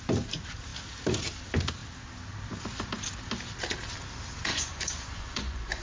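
A metal key clicking and scraping as it is pushed into and worked in a door lever lock, a string of small sharp clicks. Before it come three dull thuds about half a second to a second apart.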